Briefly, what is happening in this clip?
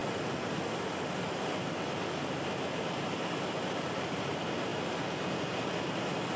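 Harbour Air floatplane's engine and propeller running steadily in cruise, heard from inside the cabin as a loud, even drone.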